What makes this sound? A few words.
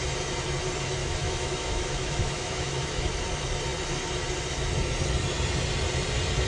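gas torch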